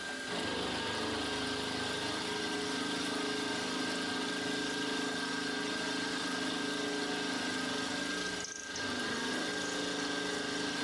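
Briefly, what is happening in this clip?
Mini milling machine (a PM-25MV clone) running.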